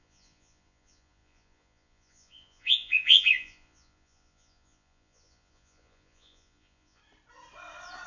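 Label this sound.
bulbul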